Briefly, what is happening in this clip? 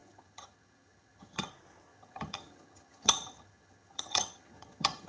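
Metal hand tools, a soldering iron and a pair of pliers, being set down and handled on a plate. The result is irregular light clicks and knocks of metal on the plate, with a few louder knocks among them.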